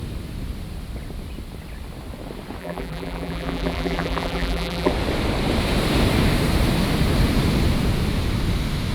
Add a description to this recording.
Sound of the waves, Binaural recordings, Sony PCM D100+ Soundman OKM II